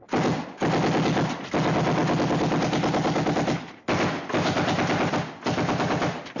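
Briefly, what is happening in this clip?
Machine gun firing in many bursts at a rapid rate of fire.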